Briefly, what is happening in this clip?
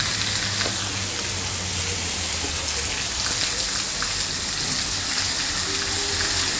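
Steady rain falling, an even hiss of drops, with a low rumble under it for the first two-thirds.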